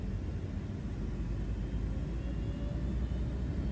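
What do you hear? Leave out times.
Boeing 757-300 jet engine starting, heard in the cabin from a window seat over the wing.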